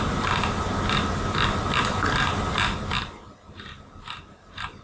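Computer mouse scroll wheel clicking notch by notch as a web page is scrolled, faint ticks about two a second.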